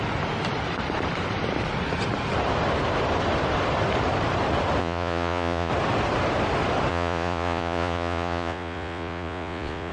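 Fast-flowing mountain river rushing over stones, a steady rush that starts about two and a half seconds in and cuts off abruptly near the end. Before it there is a quieter outdoor hiss with a few light clicks.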